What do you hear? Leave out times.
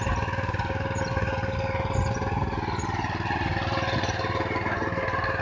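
Small engine of a walk-behind power weeder running steadily under load as its tines churn the soil.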